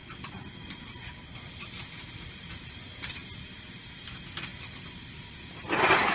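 A few light clicks of metal screws being set one by one into the holes of a brass pump flange on a steel bench, then a loud hiss lasting about a second, about five and a half seconds in.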